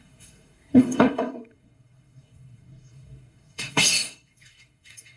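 Metal cookware clinking twice, about a second in and about four seconds in: a utensil striking a metal cooking pot, each strike ringing briefly.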